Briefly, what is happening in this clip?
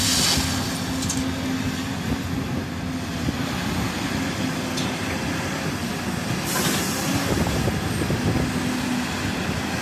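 Volvo EC350DL excavator's diesel engine and hydraulics running steadily under load with a constant hum while it digs and loads crusher-run stone into a dump truck.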